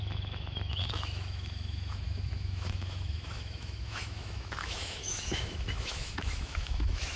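Footsteps on a gravel and dirt road shoulder, with scattered irregular crunches and rustles over a steady low hum.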